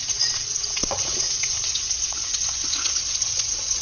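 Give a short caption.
Cubed potatoes sizzling as they fry in hot oil in a kadai, with scattered crackles.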